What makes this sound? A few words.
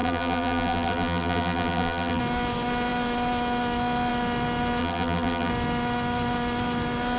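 model airplane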